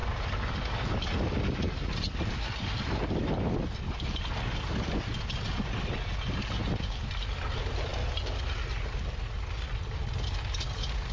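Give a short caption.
1953 Ferguson TEF20's 2.1-litre four-cylinder diesel engine running steadily under load while pulling a two-furrow mounted plough, with the rattle and rustle of the plough turning soil close by.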